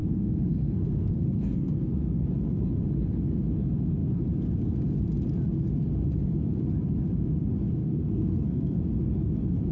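Airliner cabin noise in flight: a steady, loud low rumble of engines and rushing air that does not change.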